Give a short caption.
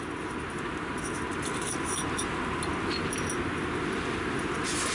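A knife shaving thin curls off a wooden stick.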